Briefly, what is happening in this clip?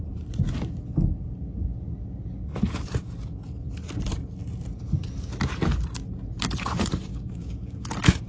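Vinyl LP jackets in plastic outer sleeves being flipped through one by one in a record bin. Irregular crinkling of plastic and slaps of cardboard.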